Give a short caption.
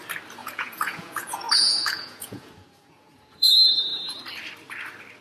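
Gym basketball game sounds.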